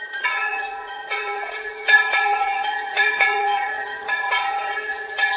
Stalos, Crete, soundscape with churchbells
Stalos, Greece, 8 May, ~10:00